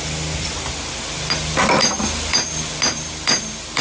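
Hammer striking a cracked ceramic floor tile to chip it off the concrete: about six sharp blows roughly half a second apart, starting about one and a half seconds in, each with a short high ring. The tile is poorly bonded to its thinset bed and breaks away easily.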